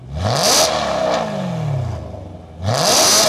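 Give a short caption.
BMW E92 M3's S65 V8 through a straight-piped titanium exhaust with cat deletes and an X-pipe: first running steadily under way, rising in pitch as it accelerates.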